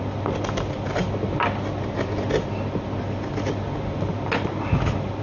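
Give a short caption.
Small carving knife cutting and scraping pumpkin rind: scattered short scratches and clicks, a few sharper ones, over a steady low hum.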